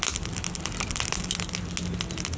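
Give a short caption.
Small wood fire crackling, with scattered irregular sharp pops.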